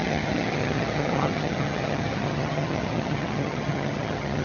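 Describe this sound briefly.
Steady wash of ocean surf breaking on a sandy beach, with a few short clicks scattered through it.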